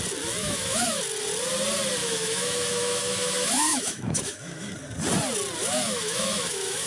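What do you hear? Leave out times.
Radio-controlled car's motor, heard from a camera riding on the car, its pitch rising and falling again and again as the throttle is worked, over a constant rough noise.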